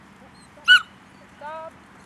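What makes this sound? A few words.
dog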